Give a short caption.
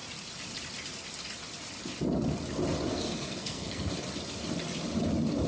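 Thunder.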